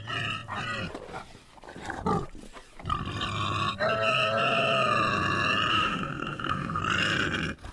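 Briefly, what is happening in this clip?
An animal squealing.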